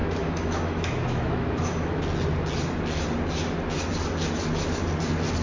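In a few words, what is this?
ratchet wrench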